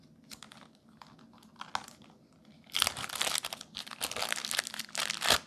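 Thin clear plastic bag crinkling as it is handled and opened: faint scattered rustles at first, then a dense, louder crackling from about halfway through.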